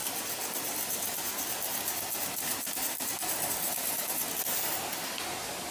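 Plastic fine-tooth comb scratching through hair along a dandruff-flaked scalp, heard as a sharp click at the start and then a run of crisp little scratches and ticks, thickest in the middle and dying away about five seconds in.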